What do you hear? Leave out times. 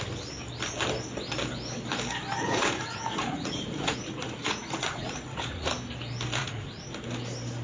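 Close-miked chewing of raw, uncooked rice: many irregular sharp crunches as the dry grains break between the teeth.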